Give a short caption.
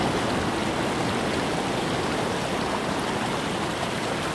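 Ocean surf: a steady wash of breaking waves that swells and eases.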